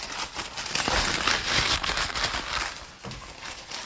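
Brown paper bag crinkling and rustling as it is handled and a dog noses into it, loudest in the middle and dying down near the end.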